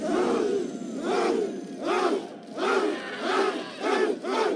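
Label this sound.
crowd shouting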